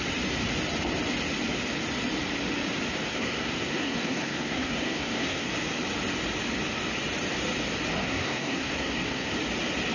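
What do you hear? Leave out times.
Steady hiss of steam from the standing LMS Royal Scot class 4-6-0 steam locomotive 46115 Scots Guardsman.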